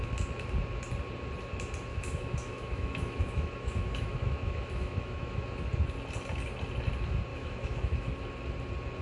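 Arctic Air personal air cooler's small fan running steadily, with a faint held motor whine over a low airy rush.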